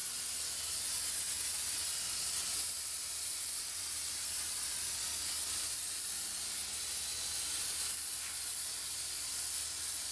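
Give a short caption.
Aerosol spray paint can.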